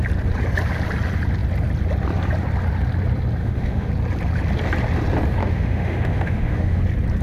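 Steady low wind rumble on the microphone, with faint lapping of choppy sea water around a small open boat.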